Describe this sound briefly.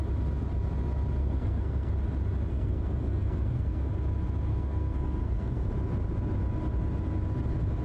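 Steady low road and engine rumble heard inside a passenger van's cabin as it drives at road speed, with a thin steady whine above it.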